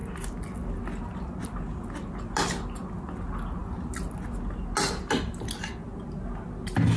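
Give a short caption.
Cutlery clinking against a plate during a meal.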